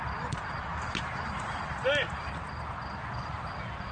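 Two sharp smacks of a football being struck, about half a second apart: a shot being kicked and the goalkeeper's save. About a second later comes a brief shout.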